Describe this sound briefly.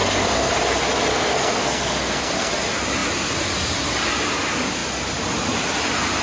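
High-pressure water jet from a self-service car wash lance spraying a car, a steady rushing hiss.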